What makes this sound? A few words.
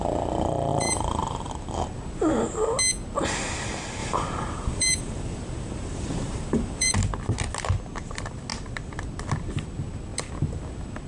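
alarm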